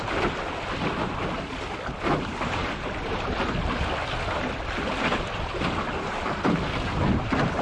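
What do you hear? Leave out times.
Wind rushing over the microphone and choppy water splashing along the hull of an aluminium Grumman 17 canoe under sail, with a few brief slaps of water.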